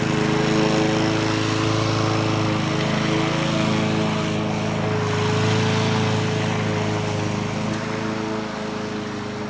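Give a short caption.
Honda HR17 rotary lawn mower's petrol engine running steadily under load while it cuts grass.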